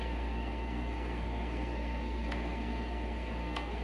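Steady low electrical hum with a thin high tone over it, and two faint ticks about a second apart in the second half.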